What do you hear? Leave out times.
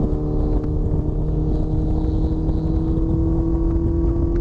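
Honda CBX750 cafe racer's inline-four engine heard from the rider's seat, pulling along with its pitch slowly climbing.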